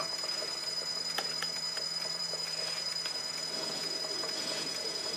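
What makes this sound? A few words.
lathe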